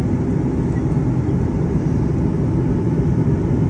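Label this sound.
airliner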